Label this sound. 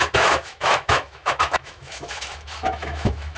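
trowel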